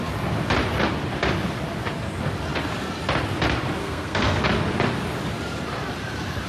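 Aerial firework shells bursting: about ten sharp booms at uneven intervals, the loudest near the end, over a continuous low rumble.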